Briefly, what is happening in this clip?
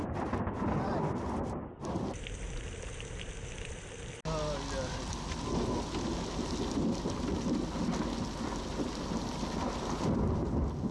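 Heavy rain pouring onto an asphalt road, a dense steady hiss of drops striking the wet surface, with a low rumble underneath.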